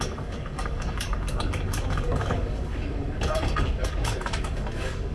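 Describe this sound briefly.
Scattered clicks, light knocks and rattles of a hex key on a mount bolt and of a metal MOLLE grid panel being lifted and positioned.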